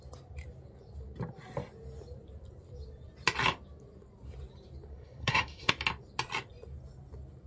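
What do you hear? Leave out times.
Metal spoon and fork clinking and scraping on a plate while eating.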